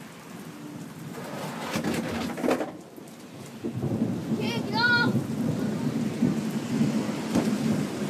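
Thunder rumbling under steady rain. The rumble swells a couple of seconds in, dips briefly, then grows louder from about four seconds in. A short high chirp is heard about five seconds in.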